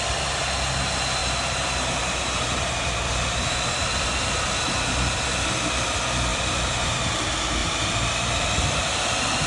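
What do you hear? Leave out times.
Zetor 9540 Turbo tractor's four-cylinder turbo diesel running steadily under load while pulling a disc-harrow seed drill, a deep drone with a steady high whine over it. It grows gradually louder as the tractor comes closer.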